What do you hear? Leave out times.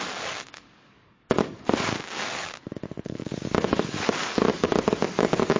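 Rubro Transbomber firework shots going off.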